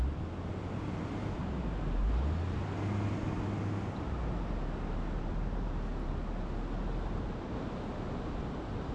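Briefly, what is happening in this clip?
Pickup truck and SUV engines working to free a truck stuck in deep beach sand.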